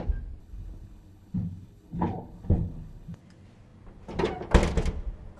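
A sliding metal lift door being pushed and banged: a series of thumps and rattles, with a cluster of louder bangs near the end.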